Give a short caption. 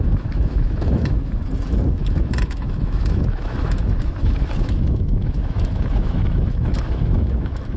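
Mountain bike rolling fast down a dry dirt trail: wind buffeting the microphone over the tyres' rumble on loose dirt, with frequent rattles and clicks from the bike as it rides over rough ground.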